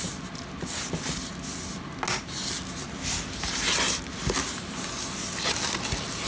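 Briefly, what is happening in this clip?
Hands working on a laptop: scattered sharp clicks and taps of plastic parts over rubbing and rustling.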